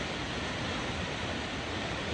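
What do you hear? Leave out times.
Kegon Falls, a tall waterfall, pouring into its plunge pool: a steady, unbroken rush of falling water.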